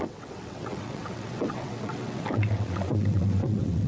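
A low, steady droning hum that drops away about a quarter-second in and comes back about two and a half seconds in. About five sharp knocks land at uneven intervals over it.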